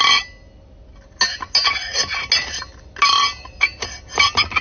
metal on metal
hitting a small metal bowl in various ways with a metal bar